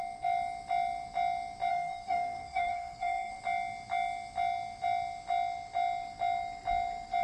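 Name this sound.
level crossing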